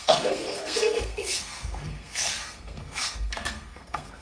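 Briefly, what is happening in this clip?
Soft low thuds and shuffling of people moving about on a floor, with faint voices.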